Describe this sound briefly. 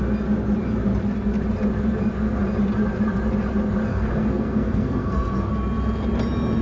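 Small amusement-park ride train running along its narrow-gauge track: a loud, steady mechanical drone with a strong hum and a low rumble.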